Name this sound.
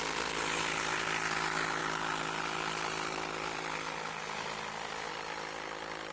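propeller aircraft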